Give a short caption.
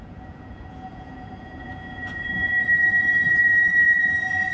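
Škoda 15T low-floor tram rumbling past close by on a tight curve, its wheels squealing on the rails.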